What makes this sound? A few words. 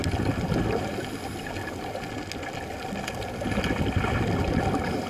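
scuba bubbles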